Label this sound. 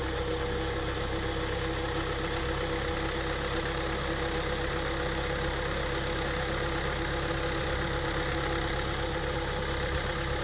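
tractor engine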